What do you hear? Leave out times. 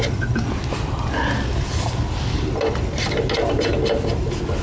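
Scattered light clicks, taps and rubbing from hands handling a lawn mower's carburetor and engine parts. The engine is not running.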